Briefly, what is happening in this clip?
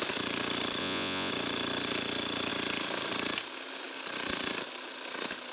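A 12 kg electric demolition hammer with a chisel bit hammering into a granite rock.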